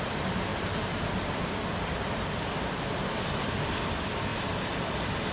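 Steady rain falling into a shallow puddle: a continuous, even hiss of many drops, with a low rumble underneath.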